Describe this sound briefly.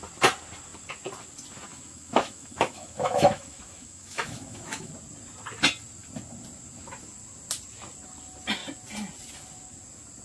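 Outdoor rural sound: a steady high insect drone throughout.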